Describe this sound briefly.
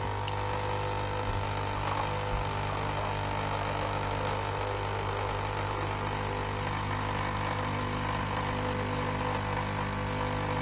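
Nescafé Dolce Gusto Mini Me capsule machine's pump running steadily while brewing a milk capsule, with milk streaming into the glass.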